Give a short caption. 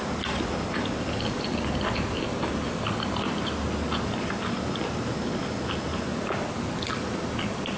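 Close-up chewing of a mouthful of sushi burrito with the lips closed: soft, faint, scattered wet mouth clicks.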